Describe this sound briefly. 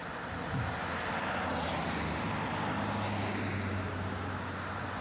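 Yarra Trams D2-class tram running past at street level, its rumble building as it approaches.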